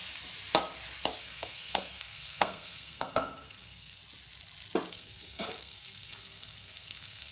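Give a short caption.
Butter melting in hot oil in a metal kadai, sizzling with a steady hiss, while a metal spoon stirs it and clinks against the pan about a dozen times.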